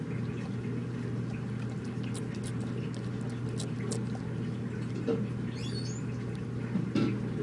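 Bearded dragon chewing crickets: faint scattered crunchy clicks over a steady low hum, with a short high squeak about six seconds in and a couple of brief knocks.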